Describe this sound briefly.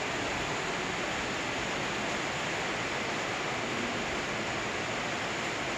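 Steady rain, an even hiss with no separate drops or knocks standing out.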